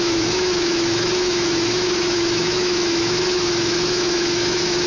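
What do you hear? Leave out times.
Belt-driven test rig running steadily: a Fisher & Paykel Smart Drive washing machine motor, rewired with neodymium magnets, spun as a generator, with one loud constant whine over a wide, even mechanical noise.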